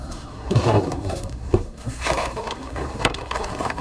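Scattered knocks and clatter of small objects against a wooden bench as a child handles things in it, over a low steady rumble.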